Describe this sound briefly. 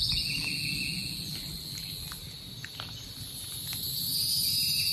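Woodland insect chorus, a steady high-pitched drone.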